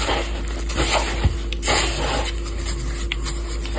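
Hand kneading a damp flour and cheese-powder dough in a bowl: soft, irregular rubbing and squishing, with one sharp tap about one and a half seconds in.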